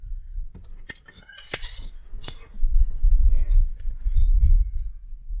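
Hands clearing loose items, including a hi-vis vest, off a car's rear floor carpet: a string of sharp clicks and light knocks with some rustling, and a low handling rumble from about three seconds in.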